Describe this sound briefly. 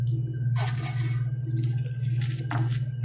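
Fried eggplant slices being laid by hand into a ceramic baking dish: three light, sharp clicks and a soft rustle, over a steady low hum.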